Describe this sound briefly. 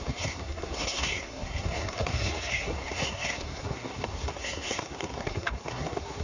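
Gusty wind rumbling on the microphone, rising and falling.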